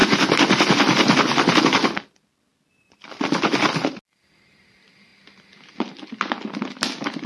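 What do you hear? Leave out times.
A plastic water bottle holding a coffee mixture being shaken hard in four spells.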